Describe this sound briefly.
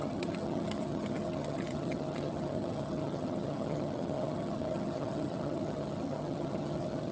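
Steady mechanical drone of a running engine or motor holding two even tones.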